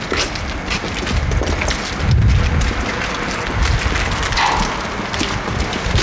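Footsteps of several people walking across a courtyard: a string of irregular short steps and scuffs, with a low rumble on the microphone about halfway through.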